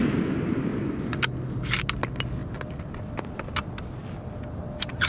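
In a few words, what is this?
rifle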